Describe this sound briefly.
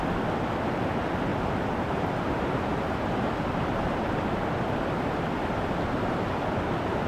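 Fast, shallow mountain stream rushing over boulders and cobbles: a steady, even rush of water.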